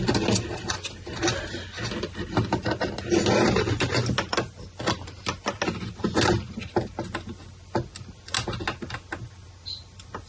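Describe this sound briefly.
Irregular clicks, taps and rubbing of hard plastic as the TS-836 plug-in wattmeter's case is handled and its parts fitted together.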